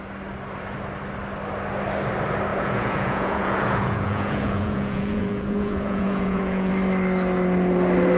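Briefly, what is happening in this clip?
Airbus A330 jet engines after touchdown.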